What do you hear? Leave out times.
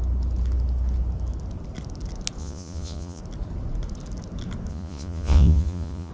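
Eurasian tree sparrows pecking at seed on a wooden board: many quick, light taps over a low rumble.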